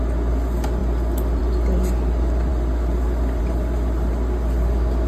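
A steady low background hum, with a few faint, soft clicks of a clear plastic phone case being handled.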